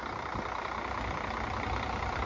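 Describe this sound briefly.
2005 Freightliner Columbia's diesel engine idling steadily, a continuous low rumble that swells and fades a little in level. There are a few short low thumps.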